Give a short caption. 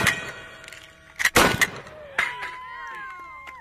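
Rapid gunfire from two cowboy action shooters racing each other, including a lever-action rifle, with steel targets clanging and ringing after hits.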